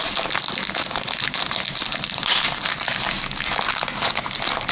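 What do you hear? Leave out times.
Crinkling and rustling of a thin translucent protective wrap being handled and pulled off a small SSD enclosure.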